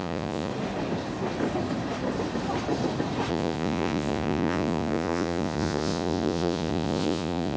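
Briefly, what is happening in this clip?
Steel wheels of a long string of coal hopper cars rolling past on the rails: a steady, loud rumble with frequent sharp clicks.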